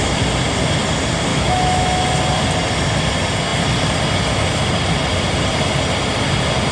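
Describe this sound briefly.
Cabin noise of a Cessna 208B Grand Caravan EX's single Pratt & Whitney PT6A-140 turboprop running steadily as the plane taxis.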